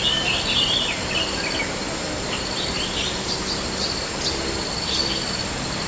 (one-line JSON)
{"title": "頂草楠, 埔里鎮桃米里 - Bird sounds", "date": "2016-06-07 11:38:00", "description": "Bird sounds, Insect sounds\nZoom H2n MS+XY", "latitude": "23.94", "longitude": "120.91", "altitude": "573", "timezone": "Asia/Taipei"}